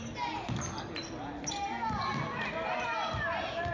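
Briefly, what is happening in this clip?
A basketball dribbled and bouncing on a hardwood gym floor, under players, coaches and spectators calling out in a large, echoing gym.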